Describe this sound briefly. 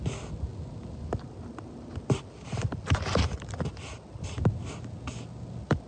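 Scattered crunches and clicks of footsteps shifting on dry gravel and dirt, with a faint low rumble underneath.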